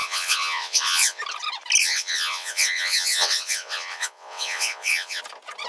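A drywall knife scraping and squeaking against the wall and mud pan as joint compound is spread and smoothed, in many short, irregular strokes.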